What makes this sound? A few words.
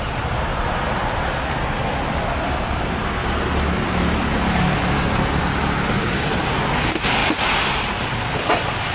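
street traffic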